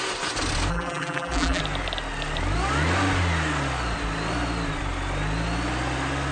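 Car engine starting, then revved up and back down a few times before settling into a steady run.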